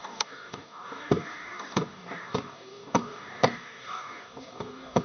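A series of about eight sharp knocks at uneven intervals, with short pitched calls in the gaps between them.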